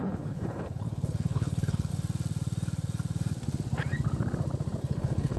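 Royal Enfield Bullet's single-cylinder engine running under way, a fast, even train of low thumping firing pulses.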